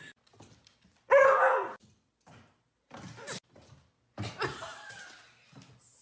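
A dog barking in short, separate barks, the loudest about one and a half seconds in and another about four and a half seconds in, with small knocks between.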